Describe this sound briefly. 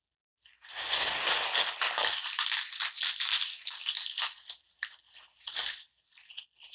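Garden foam block being cut into pieces.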